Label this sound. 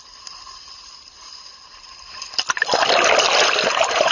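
water splashing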